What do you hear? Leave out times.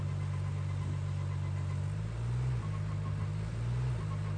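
John Deere tractor's diesel engine held at high revs while its rear wheels spin in deep, flooded mud.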